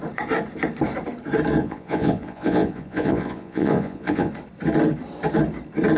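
A freshly sharpened bench chisel paring oak by hand, in a quick run of short slicing strokes, a little under two a second. The strokes test the newly honed edge.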